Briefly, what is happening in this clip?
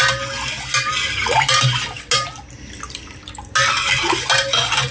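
Long metal spoon stirring a liquid drink in a metal pot: the liquid swishes and sloshes, with irregular clinks of the spoon against the pot's sides.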